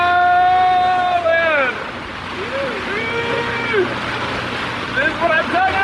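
Men's voices whooping in the rain: one long held shout for about two seconds that drops in pitch as it ends, a shorter held call a second later, then excited voices near the end, over a steady rush of rain and boat noise.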